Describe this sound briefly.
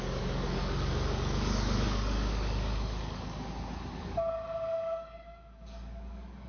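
ALn 668 diesel railcar's engine running at the platform.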